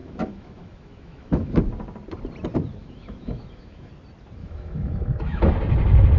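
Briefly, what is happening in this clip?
Cockpit canopy of a Diamond DA20-A1 Katana being closed, with a few short clunks and clicks as it shuts and latches.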